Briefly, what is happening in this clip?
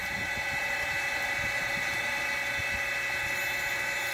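Surface grinder running, its abrasive wheel grinding an aluminum bar on the magnetic chuck under a light film of WD-40 oil, with a steady whine and hum.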